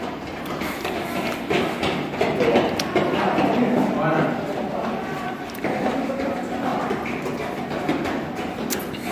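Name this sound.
voices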